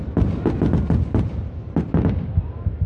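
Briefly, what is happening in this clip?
Aerial fireworks shells launching and bursting in quick succession, a dense string of sharp bangs and crackles.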